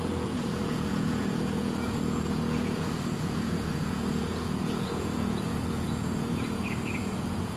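Steady low hum of an engine running, with a few faint, short high chirps about six and a half seconds in.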